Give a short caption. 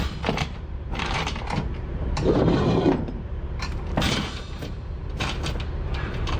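Steel transport chain and ratchet binders clanking and rattling in a run of sharp metal knocks as they are handled and laid out on a flatbed trailer's deck.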